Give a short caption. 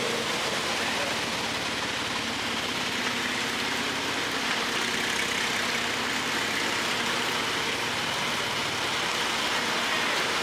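Steady hiss of rain, with a faint low vehicle hum beneath.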